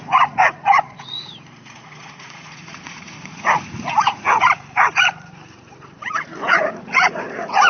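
Dog barking in play, in three quick runs of short barks: one at the start, one about halfway through and one near the end.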